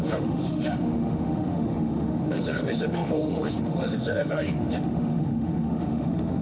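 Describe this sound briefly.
BMW M240i's turbocharged 3.0-litre straight-six accelerating hard from a standstill, its pitch climbing and dropping back at each upshift. Later the engine settles to a steadier note that rises and falls gently as the car drives on.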